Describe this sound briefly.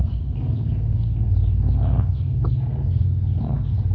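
Chickens in the background.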